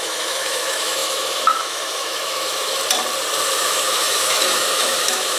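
Ginger-garlic paste sizzling in hot ghee and oil with fried onions in a steel pressure cooker, stirred with a metal spoon that clicks against the pan a few times.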